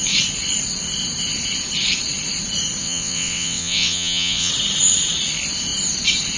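Insects calling outdoors: a steady high-pitched trill, with short chirps every second or two.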